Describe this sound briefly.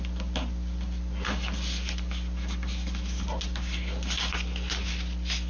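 Paper airplane being folded and creased by hand.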